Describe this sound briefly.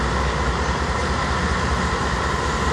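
Two CSX GE AC44CW diesel-electric locomotives, each with a 16-cylinder GE diesel engine, running under power as they move slowly past at close range.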